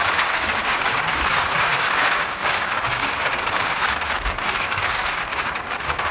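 Steady rushing road noise of a car driving through a road tunnel, easing a little near the end.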